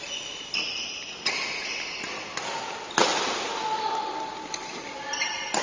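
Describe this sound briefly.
Badminton rally: rackets striking the shuttlecock, sharp smacks at irregular intervals.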